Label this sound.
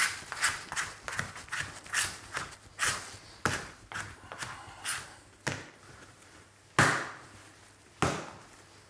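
dough slapping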